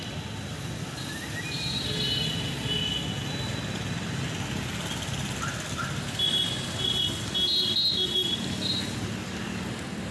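Steady road traffic noise, with high-pitched squeaky chirps coming and going, loudest from about five and a half to eight and a half seconds in.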